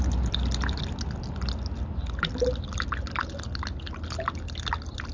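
Coolant being poured into a Yamaha YZ85's radiator filler neck: liquid gurgling, with irregular small drips and plops.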